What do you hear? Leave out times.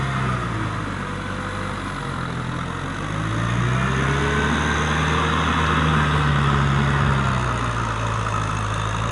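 Kubota M6040 SU tractor's four-cylinder diesel engine running steadily as it pulls a rotary tiller through wet paddy mud. The sound gets quieter as the tractor draws away.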